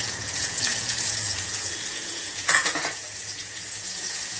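Oil sizzling in a kadai as green chillies and whole spices fry, with turmeric powder being added. A brief metallic clatter a little past halfway is the loudest sound.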